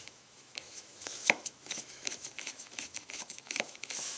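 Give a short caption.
Screwdriver driving a small screw through a plastic seat side cover into the bolt beneath: irregular small clicks and scrapes of metal on plastic.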